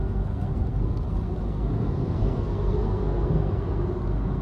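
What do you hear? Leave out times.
A car driving, heard from inside its cabin: a steady low rumble of engine and road noise.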